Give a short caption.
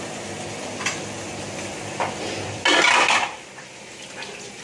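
Kitchen pots, pans and utensils clattering: a few light clinks.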